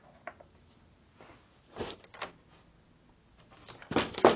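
Light taps of small plastic figures being set down on a tabletop, then a clear plastic blister tray being handled, crinkling about four seconds in, the loudest sound.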